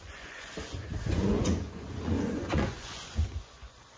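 Kitchen drawer and cabinet door being handled: a low sliding rumble, then a sharp knock about three-quarters of the way through as a cabinet door is opened.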